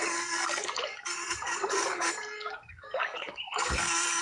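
Shallow creek water sloshing and splashing around a person's legs as they wade, in uneven surges with a short lull about three seconds in and louder splashing near the end.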